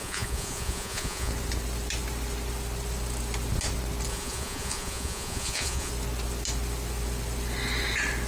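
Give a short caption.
Small sharp plastic clicks and taps, irregularly spaced, as the plastic midframe of an Alcatel One Touch Fierce smartphone is pressed and snapped back into place over its circuit board.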